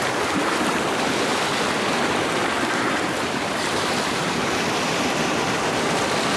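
Water rushing and splashing steadily past a moving boat's hull, growing a little louder near the end.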